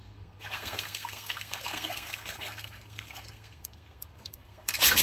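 Water splashing and trickling as a small hooked fish is reeled up out of the harbour and lifted clear of the surface. Near the end comes a sudden louder clatter of clicks and knocks as the catch is handled.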